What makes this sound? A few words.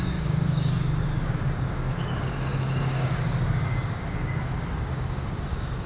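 bird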